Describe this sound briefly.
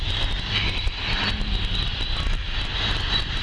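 Crushing and screening plant machinery running steadily.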